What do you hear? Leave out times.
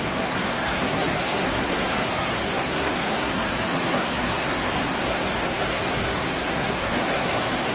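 River white water rushing over rapids and small falls between rocks.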